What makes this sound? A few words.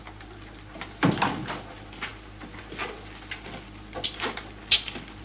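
footsteps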